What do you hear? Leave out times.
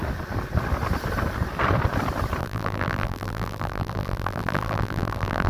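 Wind buffeting the microphone and the rush of churning wake water on a speedboat under way, a steady loud noise with a deep rumble.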